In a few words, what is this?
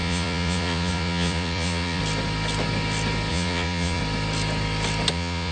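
ratcheting wrench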